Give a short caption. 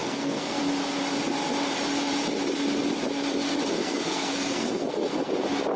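Mitsubishi MU-2B-40's twin Garrett TPE331 turboprop engines running at taxi power: a steady turbine and propeller drone with a hum that fades in and out as the aircraft taxis.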